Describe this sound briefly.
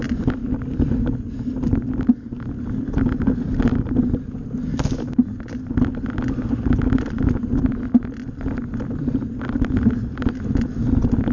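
Mountain bike riding over a dirt forest trail, heard from a bike- or rider-mounted action camera: a steady hum of tyres on the dirt, dense rattles and knocks from bumps, and wind buffeting the microphone.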